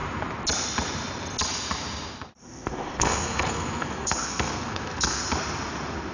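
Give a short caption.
A basketball dribbled hard on a hardwood gym floor, with sneakers squeaking as the player cuts and jumps.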